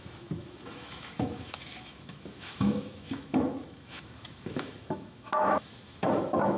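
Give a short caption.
Wooden 2x4 and 1x4 boards being set and dropped onto a concrete floor: a series of separate knocks and clatters with a short hollow ring.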